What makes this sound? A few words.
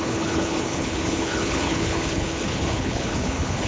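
jet airliner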